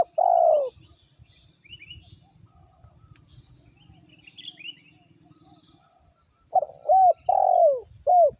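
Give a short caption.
Spotted dove cooing.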